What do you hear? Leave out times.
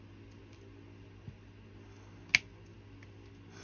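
Diamond-painting drill pen clicking as it picks up resin drills and presses them onto the canvas.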